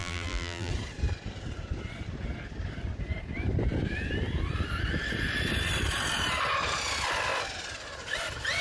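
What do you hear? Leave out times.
Traxxas Slash 4X4 RC truck's electric motor and drivetrain whining as it drives on asphalt. The pitch rises and falls again and again with throttle and speed.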